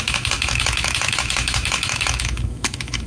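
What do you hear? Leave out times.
Posca paint marker being shaken.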